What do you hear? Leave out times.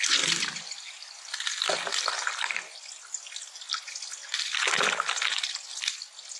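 Tufted titmouse splashing as it bathes in a shallow pond, three short bouts of wing-fluttering splashes, the last the loudest, over a steady trickle and drip of water.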